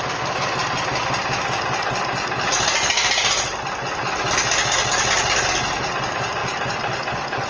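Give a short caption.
Gardner 3LW three-cylinder diesel engine running after its first start, with a fast, even firing beat.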